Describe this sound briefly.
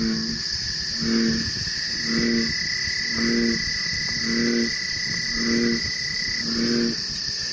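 Bullfrogs calling.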